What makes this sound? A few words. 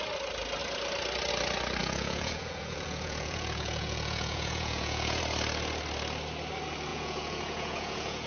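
tractor engine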